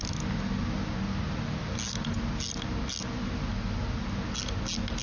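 Socket ratchet clicking in short bursts as a nut on a motor mount is turned loose.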